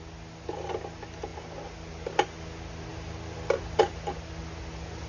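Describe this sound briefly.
Small metal carburetor parts clinking and tapping against the metal tank of a small ultrasonic cleaner as they are fished out with fingers and a screwdriver. The clicks come singly and scattered.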